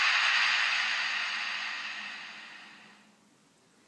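A steady, hiss-like noise that fades out gradually and dies away to near silence a little past three seconds in.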